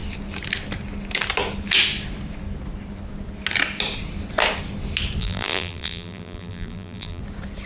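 Latex gloves being stretched, pulled at the cuff and rubbed between gloved hands: a string of short rubbing and snapping sounds, the sharpest about two seconds in.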